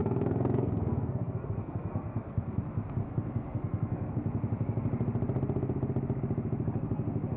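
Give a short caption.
Motorcycle engine running steadily under way.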